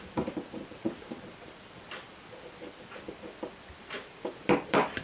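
Small metal clicks and taps as needle-nose pliers work a metal ring into a plastic bottom-bracket bearing shell, with a few sharper clicks near the end.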